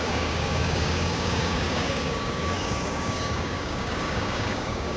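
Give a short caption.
Steady din of port machinery unloading sand from a bulk carrier, including the cranes, hoppers, trucks and a wheel loader: a constant low rumble and hiss with one steady high whine over it.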